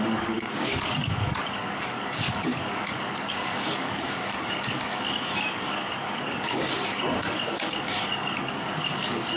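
Computer keyboard being typed on: irregular runs of keystroke clicks with short pauses between them.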